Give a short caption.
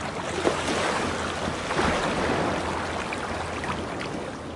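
Ocean surf.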